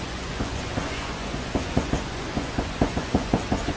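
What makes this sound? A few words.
coloured pencil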